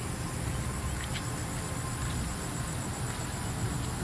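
Insect chorus giving a steady, high-pitched shrill over a faint low rumble.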